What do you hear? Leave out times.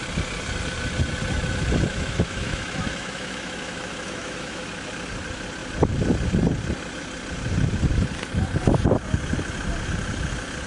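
A vehicle engine idling steadily.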